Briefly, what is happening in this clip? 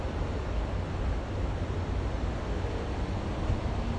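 Shallow mountain stream running over rocks: a steady rushing of water with a heavy low rumble.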